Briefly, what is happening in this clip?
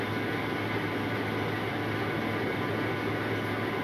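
Rice seed sorting machine running steadily: a constant machine hum with a rushing noise from its blower.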